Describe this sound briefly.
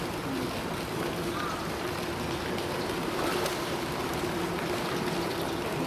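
Polar bear swimming in a zoo pool: a steady rush of water with sloshing and splashing.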